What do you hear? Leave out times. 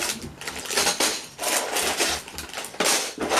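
Rummaging through a cardboard box of Lego.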